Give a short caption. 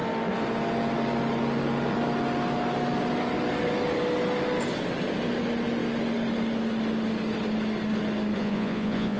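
Old Lada's engine running hard at high revs at motorway speed, heard from inside its cabin over road and wind noise.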